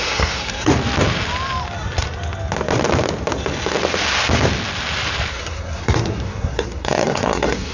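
Fireworks display: aerial shells and effects going off in a rapid, uneven series of bangs and cracks, in clusters, over a steady hiss.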